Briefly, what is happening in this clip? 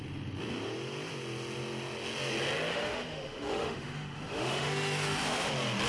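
Mega truck engines revving hard under full throttle.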